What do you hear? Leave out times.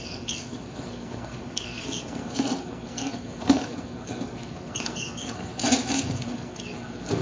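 Small white-eyes giving short, high, thin peeps over and over, mixed with light wing flutters and taps as they hop about and peck at food on a hand.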